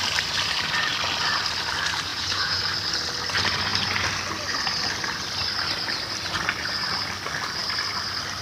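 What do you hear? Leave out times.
Steady trickling and rushing of floodwater over flooded ground.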